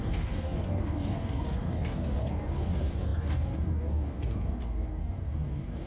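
Scania K94UB bus's rear-mounted 9-litre five-cylinder DC9 turbo diesel and ZF automatic gearbox running as the bus drives, heard from inside the cabin, with a steady low rumble and a few light rattles. It gets a little quieter near the end.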